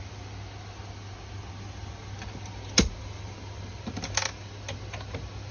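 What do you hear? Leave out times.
A steady low mechanical hum with a few sharp knocks and clicks.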